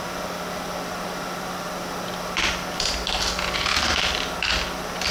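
Typing on a computer keyboard: irregular keystroke clicks that begin about halfway in, after a quiet start, over a faint steady low hum.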